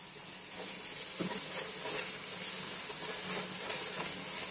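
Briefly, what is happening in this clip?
Sliced onions and green chillies frying in hot oil in a pot: a steady sizzle, with faint scrapes of a plastic spatula as they are stirred.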